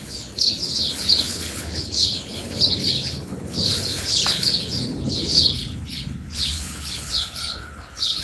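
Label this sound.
chirping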